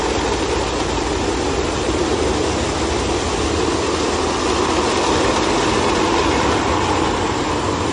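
Christ Genius Vitesse C160 rollover car wash running through its wash cycle: a steady, even rush of machine and water noise that swells slightly about halfway through.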